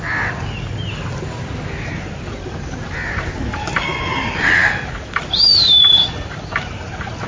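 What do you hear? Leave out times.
Crows cawing now and then, with other scattered bird calls.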